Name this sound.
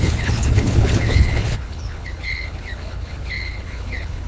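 bird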